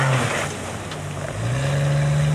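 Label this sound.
jeep engine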